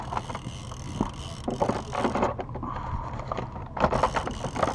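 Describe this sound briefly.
Hands rummaging through a clear plastic tackle box: tools and tackle rattling and clicking in its compartments in irregular clatters.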